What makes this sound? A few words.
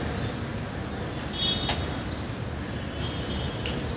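birds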